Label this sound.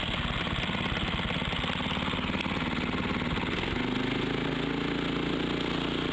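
snowblower engine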